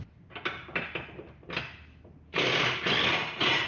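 Hand socket ratchet clicking in short runs as bolts are backed out, the loudest run in the second half.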